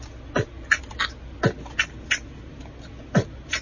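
A person beatboxing a hip-hop beat with the mouth: deep kick-drum booms that drop in pitch, with sharp snare and hi-hat clicks between them, inside a car over a low steady hum.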